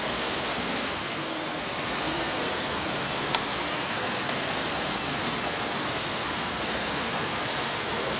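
Steady rush of running water from a waterfall, with faint voices now and then.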